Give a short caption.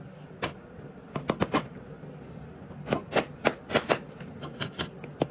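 A flathead screwdriver clicking and tapping against the metal valve cover of a 110cc engine's cylinder head as it is pried at. The cover is stuck after a long time in place.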